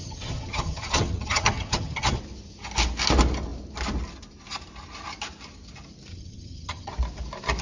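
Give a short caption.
Pole-mounted nest scraper working at swiftlet nests on wooden ceiling planks: irregular scraping, clicking and knocking with dull thumps as the blade pries nests loose into the net basket.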